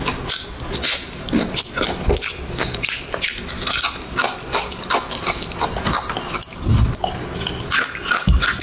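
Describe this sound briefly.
A person biting and chewing a crunchy, crumbly food.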